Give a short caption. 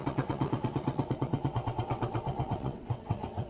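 Hydraulic rock breaker on a Doosan 225LCA excavator hammering rock in a rapid, even train of blows.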